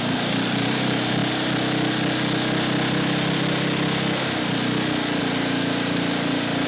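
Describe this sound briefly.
Riding lawn mower's small engine running loud and steady as the mower drives through deep water, with water splashing around the front wheel.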